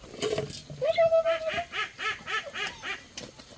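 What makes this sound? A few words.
puppy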